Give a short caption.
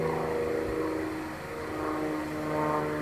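Propeller-driven light airplane flying overhead: a steady engine drone with several tones.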